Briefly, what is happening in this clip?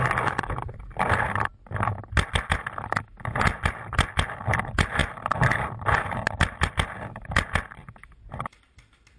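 Footsteps crunching through dry leaf litter while moving fast, with rustling and knocking of carried gear and many scattered sharp clicks.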